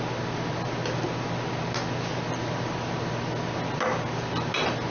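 Kitchen room tone with a steady low hum, broken by a few short knocks and clicks of kitchen items being handled: a light click about two seconds in, then two sharper knocks near the end.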